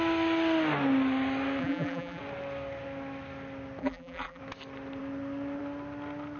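Electric RC airplane's E-flite .32 brushless outrunner motor and propeller in flight, a steady whine. Its pitch drops a little about a second in and then holds steady. There are two brief clicks near the middle.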